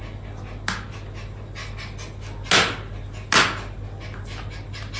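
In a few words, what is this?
knock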